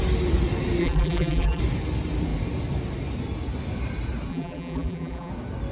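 Sanyo Electric Railway local train pulling in and slowing to a stop at the platform: wheels and running gear rumbling, with a falling whine early on and the noise dying away as it slows.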